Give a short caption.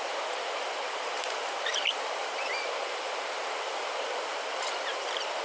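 Steady outdoor background noise, like running water or rain, with a few short high chirps and clicks.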